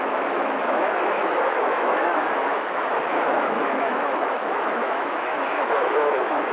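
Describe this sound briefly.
Steady radio static from a vintage tube communications receiver's speaker, the hiss of band noise on the shortwave/CB band, with faint garbled voices of distant stations buried in it.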